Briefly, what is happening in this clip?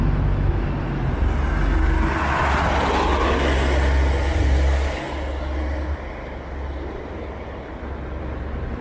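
A motor vehicle passing close by on a street.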